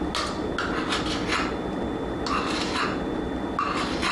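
Measuring spoon scooping baking powder from its can and scraping level against the rim: four groups of short scrapes, about a second apart.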